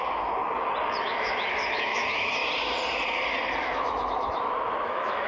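Steady whooshing noise that swells and fades in slow sweeps, with a quick run of short rising bird-like chirps about half a second in.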